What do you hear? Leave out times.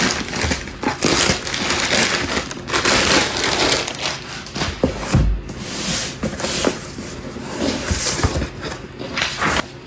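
Green plastic mailer bag crinkling and tearing as it is cut open and a cardboard box is worked out of it, in a long run of rustling bursts.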